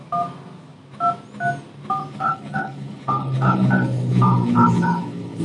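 Touch-tone keypad beeps from a Xiaomi Redmi 6A smartphone's dialer as the keys 1 to 9, star, 0 and hash are tapped in order: twelve short two-note beeps, roughly two to three a second, stepping up in pitch along each row of keys.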